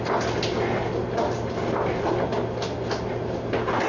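Scattered light clicks and taps of plastic food containers and a bread bag being handled while a sandwich is made, with one sharper click near the end.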